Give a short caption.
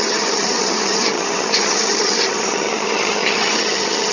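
Hot-air rework gun blowing over the laptop motherboard to heat a replacement MOSFET into place.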